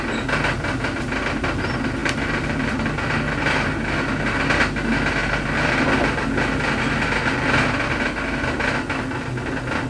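KONE high-rise traction elevator car travelling upward at speed: a steady rumble and rush of air with a low hum, a little louder in the middle of the run. A single sharp tick sounds about two seconds in.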